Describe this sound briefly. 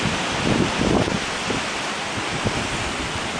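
Strong dust-storm wind blowing as a steady hiss, with gusts buffeting the microphone several times.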